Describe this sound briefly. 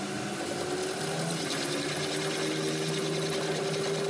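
Metal lathe turning a steel trunnion bushing with a cutting tool against it: a steady machine hum with the scraping of the cut, and pitched tones that drift up and down now and then.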